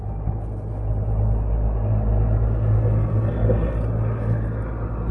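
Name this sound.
rumble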